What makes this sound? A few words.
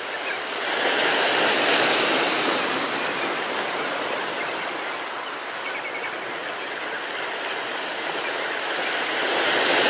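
ocean waves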